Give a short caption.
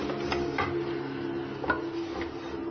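Long thin wooden rolling pin rolling out lavash dough on a floured tray, with irregular knocks and clicks as the pin bumps the tray and counter.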